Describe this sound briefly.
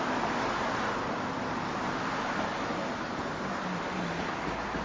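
Outdoor street ambience: road traffic passing with a breeze blowing.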